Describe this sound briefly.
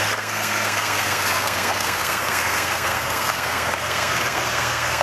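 1998 Jeep Cherokee driving off road on a sandy dirt trail: a steady hiss of the right front tire rolling over sand and grit, over a low engine hum that rises and falls in pitch several times.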